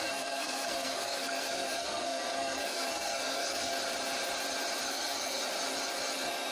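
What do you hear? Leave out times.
CNC lathe running with its spindle turning at a steady speed of about 1000 rpm: an even machine whir with several steady whining tones over it.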